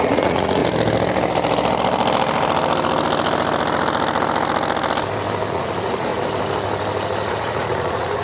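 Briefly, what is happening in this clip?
Drag race car engines at wide-open throttle on qualifying passes, loud, with a rising whine as the cars accelerate. The sound cuts abruptly several times between passes, and in the last part gives way to a steadier, lower engine sound.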